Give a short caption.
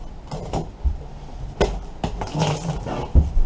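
A blade slitting packing tape on a large cardboard box, with irregular scraping, tape tearing and knocks of hands against the cardboard.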